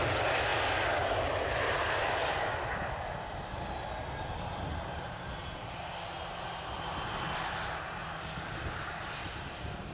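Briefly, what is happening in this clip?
Airbus A320 jet airliner landing.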